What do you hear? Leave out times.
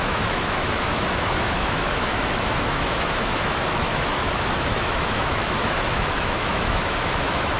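Rocky mountain stream rushing over small cascades: a steady, loud rush of water.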